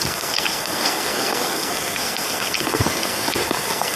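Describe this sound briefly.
Footsteps on loose volcanic rock: scattered, irregular crunches and clicks over a faint steady hiss.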